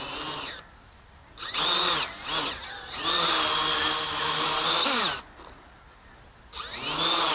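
XK X350 quadcopter's motors revved in four short bursts while it sits on the grass, the whine rising and falling in pitch with the throttle. The longest burst comes in the middle, holds steady, then sweeps up and cuts off.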